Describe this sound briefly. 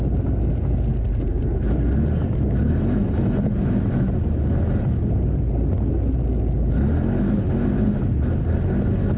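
Off-road vehicle's engine running under way with the low rumble of tyres on a snowy dirt track.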